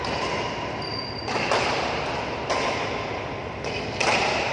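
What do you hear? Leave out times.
Badminton rackets hitting a shuttlecock and players' footsteps on the court, in a reverberant sports hall: a dozen or so sharp, irregular hits.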